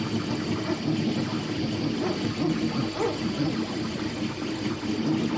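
Anet A8 3D printer printing: its stepper motors whir in short, quickly rising and falling pitch glides as the print head moves and changes direction, over the steady whir of the hotend cooling fan.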